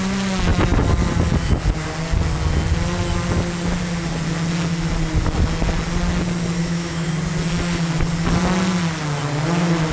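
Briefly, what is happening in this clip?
Quadcopter's electric motors and propellers humming steadily, the pitch swinging down and up a few times as the craft adjusts its flight.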